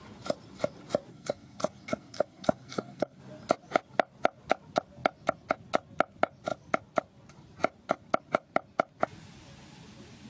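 Knife chopping garlic cloves on a wooden cutting board: regular knocks of the blade on the board, about three a second at first, then quicker at about four a second, stopping about nine seconds in.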